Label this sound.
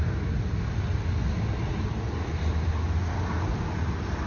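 thunder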